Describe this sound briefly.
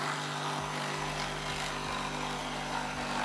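DeWalt DCS334 20V cordless jigsaw cutting steadily through a softwood board, the blade buzzing as it is pushed along a straight guide board.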